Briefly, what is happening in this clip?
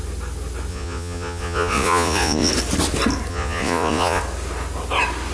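Siberian husky panting in a quick, even rhythm.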